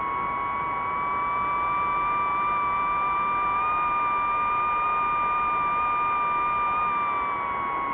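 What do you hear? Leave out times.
FPV drone's electric motors and propellers whining steadily in flight over a hiss of rushing air.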